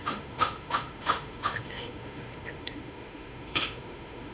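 Fingertips patting a paint-covered leaf down onto a sheet of paper: a quick run of light taps, about three a second, then a few scattered clicks.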